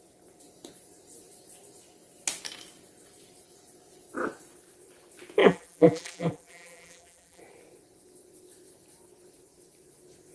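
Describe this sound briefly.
Blue-and-gold macaw working a pecan in its foot with its beak.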